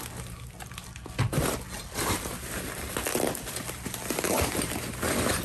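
Plastic bubble-wrap packaging crinkling and rustling as it is handled and pulled open, irregular and uneven, with the loudest crinkles about three seconds in and again about four seconds in.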